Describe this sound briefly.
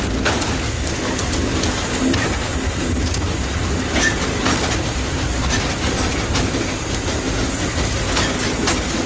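Narrow-gauge (760 mm) steam train running steadily, heard from a carriage behind the locomotive: continuous low rumbling running noise with irregular sharp clicks and clatter from the wheels on the rails.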